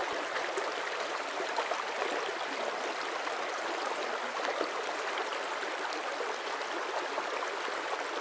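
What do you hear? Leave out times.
Shallow stream running over rocks and stones, a steady, even rush of water.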